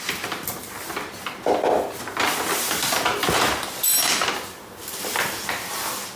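Gifts being handled: a couple of sharp knocks about one and a half seconds in, then rustling and crinkling as hands go into a paper gift bag.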